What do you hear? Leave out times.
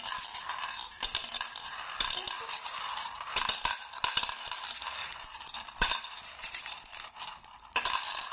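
Glass marbles clicking and clattering against one another and a bowl as they are dropped in and roll around.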